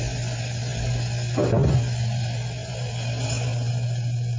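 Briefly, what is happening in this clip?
A hot pot of sautéed vegetables sizzling as evaporated milk is poured in.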